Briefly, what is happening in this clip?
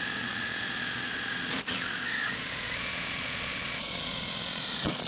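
Handheld electric drill with a twist bit drilling through the top of a square steel tube held in a bar clamp.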